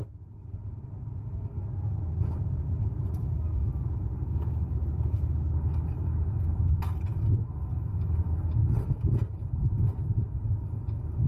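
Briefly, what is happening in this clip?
Low rumbling handling noise from a camera swinging on a wrist strap as its wearer walks, with several sharp knocks as the camera bumps about.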